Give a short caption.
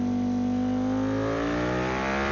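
Ducati Panigale V4's 90-degree V4 engine running on a dyno through an Arrow titanium exhaust.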